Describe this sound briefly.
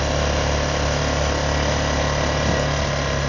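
Quad bike engine running steadily as it rides along.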